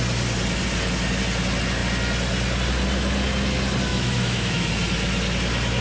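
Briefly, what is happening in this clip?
Frick circular sawmill running with a steady low drone, its big blade sawing through a red oak log.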